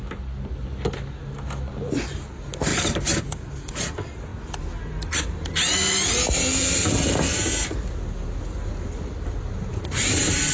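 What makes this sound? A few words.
drill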